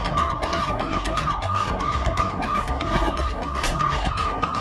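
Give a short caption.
Police car siren sounding a rapid, repeating wail.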